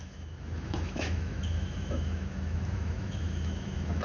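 Two light clicks about a second in as hydraulic hoses and their quick couplers are handled, over a steady low hum.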